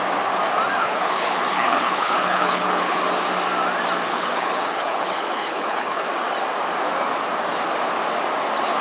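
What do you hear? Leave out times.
Steady outdoor background noise.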